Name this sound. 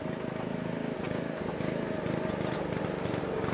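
stationary engine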